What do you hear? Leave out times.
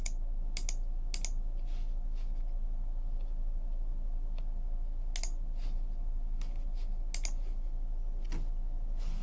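Scattered clicks of a computer keyboard and mouse, often in quick pairs, over a steady low electrical hum.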